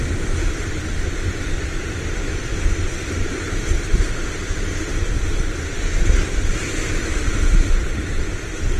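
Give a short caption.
Whitewater rapids rushing around a paddleboard, with a constant low rumble of wind on the microphone.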